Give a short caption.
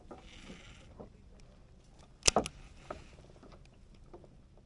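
Irregular sharp knocks and clicks on a small fishing boat, about eight spread across the stretch, with a couple of brief hissy rustles or splashes between them.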